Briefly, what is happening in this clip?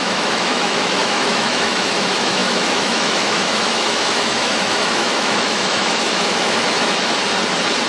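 Steady rushing jet noise of a Japan Airlines Airbus A350's twin Rolls-Royce Trent XWB engines at taxi power.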